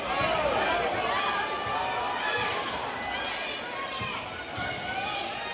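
A basketball bouncing on a hardwood gym floor during play, a few separate knocks, over the steady chatter and calls of a crowd in the hall.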